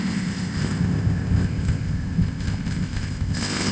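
Small dirt bike's engine running under throttle, its pitch wavering up and down as the rider lifts the front wheel. A short rush of hiss joins it near the end.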